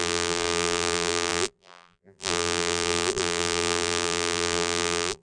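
Television static with a steady tone under it, like a no-signal test pattern. The hiss cuts out about one and a half seconds in, comes back under a second later with a brief dropout, and stops shortly before the end.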